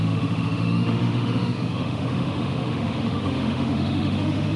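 Suzuki motorcycle's engine running steadily as the bike is ridden at low city speed, an even note that holds without revving up or down.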